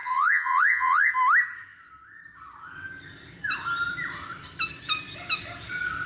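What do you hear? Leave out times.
Masked laughingthrush (poksay Hongkong) singing: varied loud whistled phrases and runs of rising, slurred whistles, in bouts broken by short pauses.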